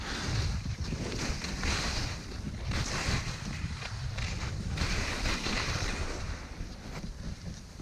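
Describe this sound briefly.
Wind buffeting the camera's microphone as a low rumble.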